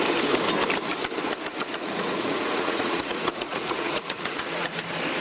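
Ride-on live steam Shay locomotive running along the track, a steady mechanical clatter of its engine and running gear with frequent irregular clicks from the wheels on the rails.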